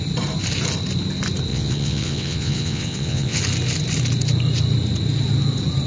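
Steady high-pitched insect chorus, two even tones held throughout, over a low rumble, with a few faint rustles.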